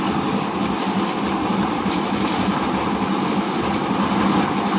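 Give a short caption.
Lift-type concrete mixer machine running steadily with a continuous mechanical drone, and a few faint clicks and scrapes over it.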